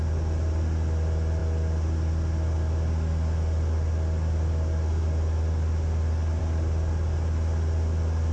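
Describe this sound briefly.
Cessna 172's piston engine and propeller at climb power, heard from inside the cockpit: a steady low drone that holds one pitch.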